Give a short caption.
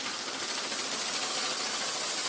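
Grain auger running and barley pouring from it onto the heap in the grain store: a steady, loud rushing hiss.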